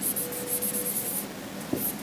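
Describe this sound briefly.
Dry-erase marker squeaking and scratching across a whiteboard in short strokes.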